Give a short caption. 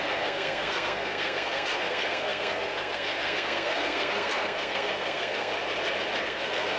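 Steady rolling noise of a moving vehicle, with a few faint clicks scattered through it.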